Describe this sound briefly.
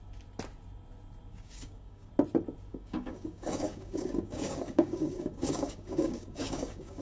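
A wooden hand block being scraped back and forth along an old, weathered wooden plank.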